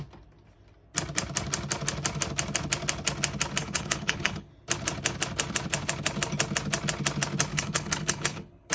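1947 Smith-Corona Clipper portable typewriter's keys being struck in a fast, even run of typebar clacks, about nine a second. The run starts about a second in and has two short breaks, one near the middle and one near the end.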